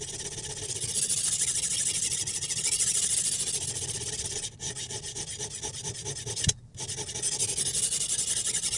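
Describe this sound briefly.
Sharpening stone on the guide rod of a Sytools Beast sharpening system rubbing along the edge of a clamped steel chef's knife in continuous strokes, a high, raspy scraping.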